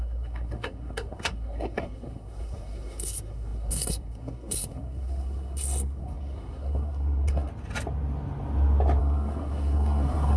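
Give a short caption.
Metal hand tools clinking and scraping on a Mercedes Sprinter's manual gearbox as a 14 mm hex key and wrench are fitted to the gearbox oil plug and worked on it, many short sharp clicks over a low, uneven rumble.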